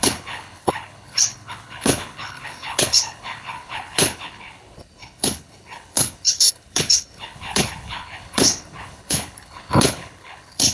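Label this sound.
machete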